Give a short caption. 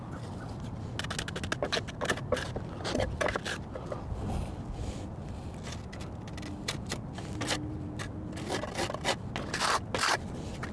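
Magnesium hand float scraping over the surface of fresh concrete in irregular strokes, with short pauses between passes.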